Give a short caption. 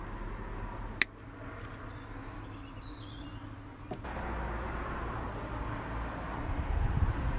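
Plastic fuel-injector wiring connector being handled.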